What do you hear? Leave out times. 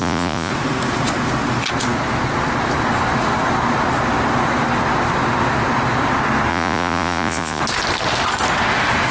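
Steady outdoor background rush with a low hum underneath, like distant traffic or a running machine.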